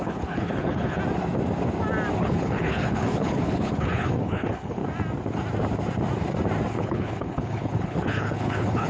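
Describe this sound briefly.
Steady rumble of a moving vehicle, with wind buffeting the microphone.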